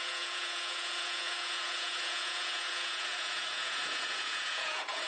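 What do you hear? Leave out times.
Electric drill boring small holes through the thin steel side of a large metal can, in three long runs with short pauses between.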